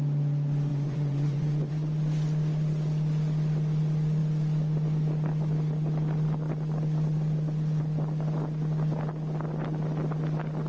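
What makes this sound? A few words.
boat engine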